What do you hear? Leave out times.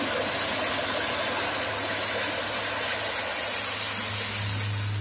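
Lockheed C-130J Hercules transport plane's four turboprop engines and six-bladed propellers running as the aircraft rolls along the runway: a loud, steady low drone.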